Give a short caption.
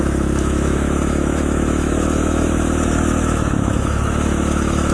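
Dirt bike engine running while riding, its pitch stepping up and down with throttle and gear changes, over a steady rushing noise.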